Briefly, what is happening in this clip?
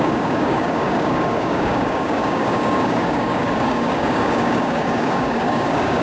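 N700-series Shinkansen train pulling out of the station and accelerating away.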